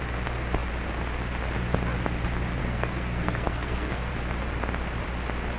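Background noise of an old film soundtrack: a steady low hum and hiss with scattered faint clicks and crackles.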